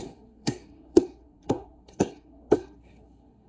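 A fluted tube pan full of cake batter knocked down on the table six times, about twice a second: small taps to settle the batter before baking.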